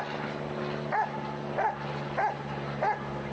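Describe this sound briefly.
German Shepherd barking at the protection helper while guarding him after releasing the bite sleeve.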